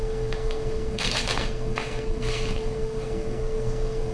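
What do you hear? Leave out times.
Light taps and crinkles of foil instant green tea stick packets being handled and set down on a countertop, in a few small clusters of quick clicks, over a steady hum.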